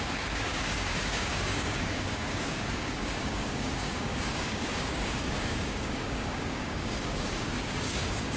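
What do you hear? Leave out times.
Container freight train's wagons rolling past at steady speed: a continuous noise of steel wheels on the rails.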